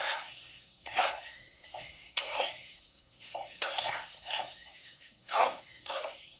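A metal utensil scraping and clinking against a kadhai as stuffed brinjals are stirred and turned in masala, in separate strokes about once a second.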